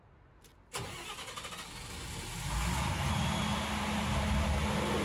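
FG Wilson XD250P1 generator's Perkins diesel engine starting: the starter kicks in about a second in, the engine catches within about two seconds and settles into a steady run.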